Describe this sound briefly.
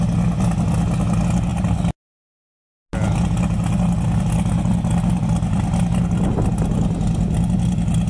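Twin-turbo engine of a 1963 Chevy Nova SS drag car idling steadily.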